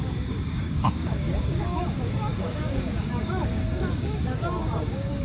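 Many people talking at once, with overlapping voices and no single speaker standing out, over a steady low rumble of background noise. A single sharp click sounds just over half a second in.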